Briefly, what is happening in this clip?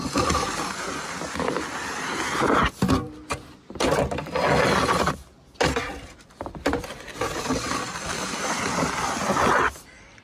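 Road traffic passing through falling snow: a steady low rumble of vehicles.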